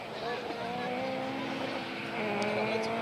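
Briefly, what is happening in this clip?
Audi Quattro rally car's turbocharged five-cylinder engine revving and changing up and down through the gears as it approaches, growing steadily louder.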